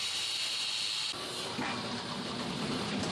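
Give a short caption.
Small kiddie roller coaster train running along its steel track, wheels rumbling and squealing, under a steady grinding of metal from a fence being repaired.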